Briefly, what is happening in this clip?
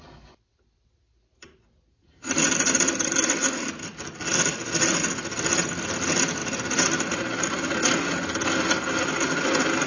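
Restored 1940s Bridge Tool Company hand-crank grinder.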